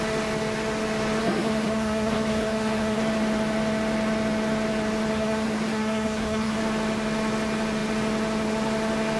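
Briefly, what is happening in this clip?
Onan 60 kW generator set's Ford engine running on gasoline at a steady governed speed, a steady hum with several held tones.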